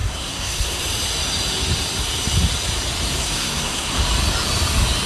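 Wind gusting against the microphone in irregular low buffets over a steady hiss.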